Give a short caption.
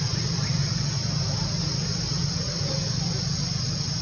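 Steady high-pitched drone of insects in a forest, over a low steady hum.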